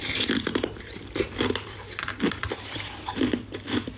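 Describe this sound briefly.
Ice being bitten and chewed close to the microphone: a quick, dense run of sharp crunches as a chunk of clear ice breaks between the teeth.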